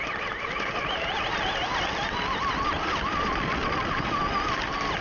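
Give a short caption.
Electric motor of a Traxxas Stampede RC truck whining, its pitch wavering up and down with the throttle, over rough noise from the truck driving across grass.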